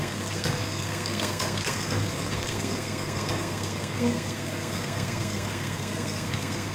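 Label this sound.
deep frying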